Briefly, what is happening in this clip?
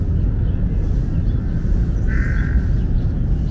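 A bird calling outdoors.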